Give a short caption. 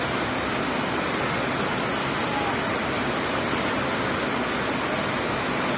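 Heavy tropical-storm rain pouring steadily, an even, unbroken hiss.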